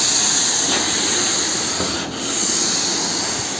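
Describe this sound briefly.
Chalk writing being rubbed off a blackboard with an eraser.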